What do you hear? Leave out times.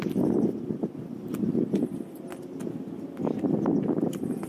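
Footsteps and rustling in dry, matted grass and brush, with a few light knocks, as bent metal conduit hoops are handled and pushed into the ground.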